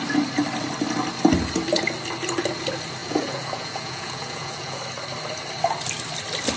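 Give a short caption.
Plastic spray bottle handled and knocked against a sink with irregular clunks and clatter.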